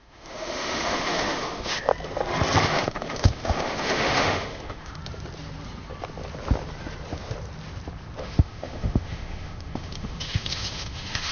playground sounds, munich, lela
Munich, Germany, 17 November 2010, ~14:00